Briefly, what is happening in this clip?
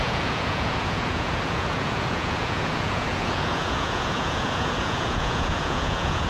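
Steady rushing of a waterfall cascading down a rocky mountain stream, an even, dense noise.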